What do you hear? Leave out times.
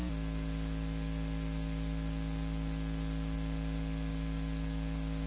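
Steady electrical hum with a buzzy stack of overtones and no other sound.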